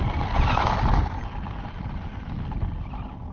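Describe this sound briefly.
Toy-grade 4x4 RC monster truck driving on gravel: its small electric motor and gears whine up and down with the throttle, and the tyres crunch on the gravel.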